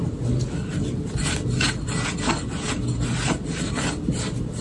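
Hands kneading a crumbly flour, butter and water dough in a glass mixing bowl: faint, irregular rubbing and scraping strokes as the dough is pressed and turned.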